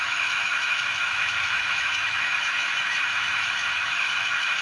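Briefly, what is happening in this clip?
Zimo sound decoder in an OO gauge model of the Class 28 Co-Bo playing its Crossley two-stroke diesel engine sound, running steadily as the model moves slowly. It comes through the model's small onboard speaker, with little low end.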